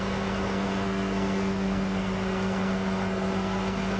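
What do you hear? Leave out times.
Heavy diesel dump truck engine running at a steady speed while the hydraulic hoist lifts the loaded bed to tip dirt.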